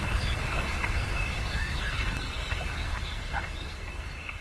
Ham Wall, Avalon Marshes - Quarrelling Coots and Booming Bitterns
A great afternoon at Ham Wall with Fran. No industrial noise. This track is a combination of two separate recordings. A homemade SASS (with Primo EM 172 capsules made up by Ian Brady of WSRS) to Olympus LS14 and a mono track from a MK66 to a FR2LE. A good pint afterwards at the Railway Inn served by the affable Ray